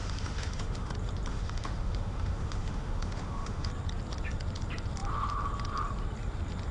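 A steady low rumble with scattered light clicks, and a short animal call in two quick parts about five seconds in.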